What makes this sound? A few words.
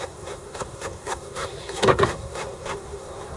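bicycle hub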